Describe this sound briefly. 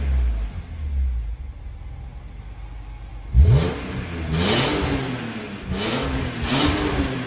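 2005 BMW E46 M3's 3.2-litre S54 straight-six on its stock exhaust, idling and free-revved.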